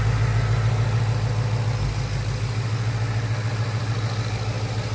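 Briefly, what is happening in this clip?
A 2017 Shelby GT350R's 5.2-litre flat-plane-crank V8 idling steadily, with no revving, heard up close with the hood open.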